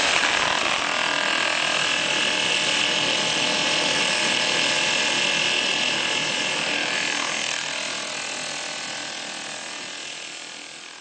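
A woodworking machine running with a rapid, steady mechanical rattle, fading out gradually over the second half.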